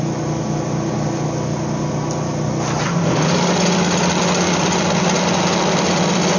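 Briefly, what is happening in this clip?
Horizontal boring machine running with a steady mechanical hum, with a few sharp clicks of tooling being handled.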